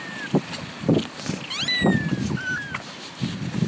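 Young kittens mewing: several thin, high-pitched mews, one just at the start and a cluster of them about two seconds in, over soft rustling and bumps from the blanket.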